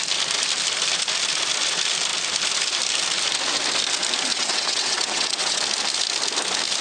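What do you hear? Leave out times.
Hail and heavy rain pelting the car and the pavement: a loud, steady, dense hiss full of many small sharp clicks.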